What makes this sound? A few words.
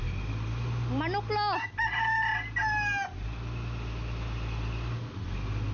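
rooster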